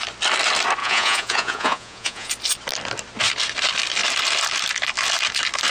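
A clear plastic packaging bag crinkling and rustling as it is handled and pulled open by hand, in two stretches with scattered small clicks.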